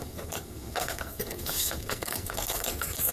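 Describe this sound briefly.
Cardboard earphone box and clear plastic packaging being opened by hand.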